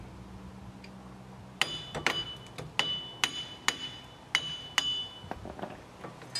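Hammer blows on the old wheel hub assembly, knocking it out of the steering knuckle: about nine sharp, ringing metal-on-metal strikes roughly two a second, then a few lighter knocks near the end.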